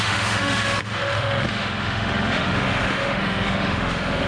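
An engine running steadily at idle, a continuous low drone.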